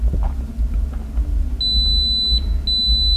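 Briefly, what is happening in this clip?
Kaiweets KM601 multimeter's continuity beeper sounding a steady high beep as the probes touch the legs of a MOSFET.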